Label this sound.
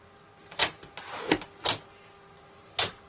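slime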